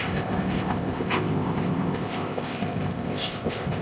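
Freight train hauled by a locomotive running past on the track, its wheels clattering over the rails.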